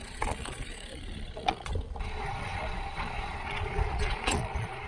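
Wind rumbling on the microphone over road noise during a bicycle ride, with scattered sharp clicks. The sound changes abruptly about two seconds in, after which a steady mid-pitched tone joins the rumble.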